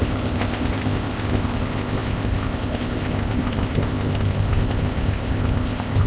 Soundscapes > Nature
Small waterfall in a stream recorded with a Rode NTG-3.